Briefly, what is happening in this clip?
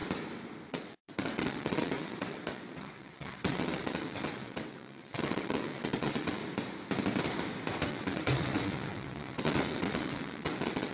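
Fireworks going off at close range in a dense, continuous barrage of bangs and crackling, cut off for an instant several times.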